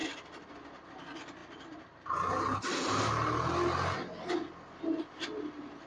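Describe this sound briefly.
Swaraj 735 FE tractor driving in reverse.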